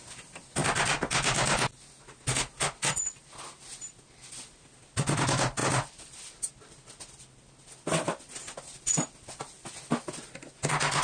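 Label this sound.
power tool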